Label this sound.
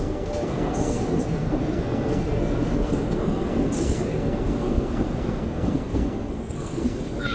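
train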